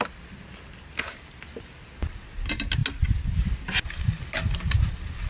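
Metal kebab skewers clicking and clinking as skewered quail are handled: scattered single clicks, then a quick run of clinks about two and a half seconds in, over a low rumble.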